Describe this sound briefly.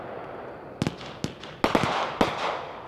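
Epic 'Space Force' 38-shot consumer firework cake firing.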